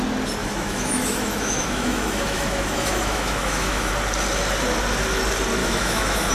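Steady city street background: a constant low rumble of traffic with faint indistinct noise on top.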